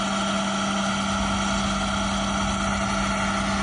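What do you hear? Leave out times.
International 7400 truck's diesel engine running steadily, driving the crane's hydraulics as the Elliott sign-crane boom is lowered and stowed.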